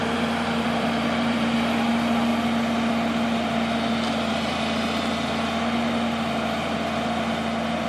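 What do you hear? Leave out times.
Volvo EC160BLC crawler excavator's diesel engine running steadily while the machine works.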